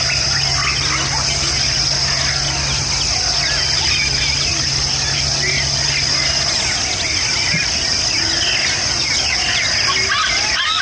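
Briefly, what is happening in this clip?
Outdoor dusk ambience.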